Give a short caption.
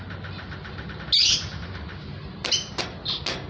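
Caged Fischer's lovebirds calling.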